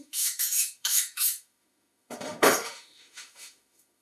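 Kitchen clatter: a quick run of short knocks and rattles, then a louder, fuller clatter about two and a half seconds in, from groceries and kitchen items being handled on the counter.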